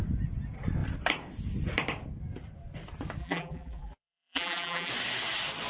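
Irregular knocks and clatter of footsteps on corrugated metal roofing, about five sharp hits over a low rumble. After a brief cut to silence, a steady, even noise.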